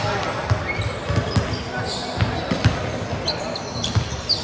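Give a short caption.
Volleyballs being struck and bouncing on a hardwood gym floor, many scattered thuds ringing in a large hall, mixed with indistinct voices of players.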